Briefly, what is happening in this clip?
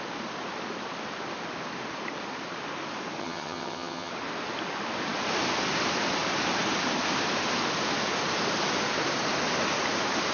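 Water rushing over rocks in a small stream cascade.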